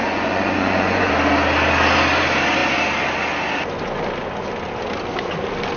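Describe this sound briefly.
A truck engine running steadily with tyre and road noise, heard from inside a moving truck's cab on a snow-covered road.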